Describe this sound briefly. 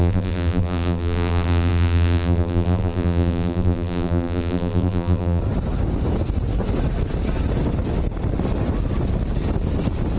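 Steady wind rushing over a bike-mounted action camera's microphone, mixed with the rumble of a track bike's tyres rolling fast on wooden velodrome boards.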